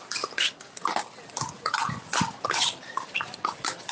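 Pickleball rally: more than a dozen sharp, irregular pops in about four seconds as paddles strike the hard plastic ball and the ball bounces on the court.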